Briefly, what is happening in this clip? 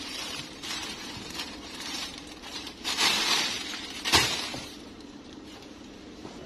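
Thin plastic produce bags rustling and crinkling in bursts as vegetables are handled, with a few sharp clicks and knocks of produce and plastic baskets being set down.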